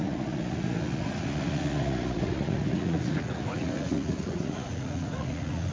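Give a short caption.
Car engines running as several cars drive slowly past one after another, a low steady drone that shifts a little in pitch as each car passes.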